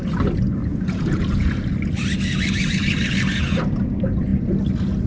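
Water lapping and trickling against the boat's hull, over a steady low hum from the idling outboard motor. The watery hiss swells for about a second and a half near the middle.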